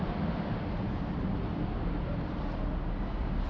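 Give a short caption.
Steady rumble of road traffic on the bridge overhead, echoing in the concrete underpass.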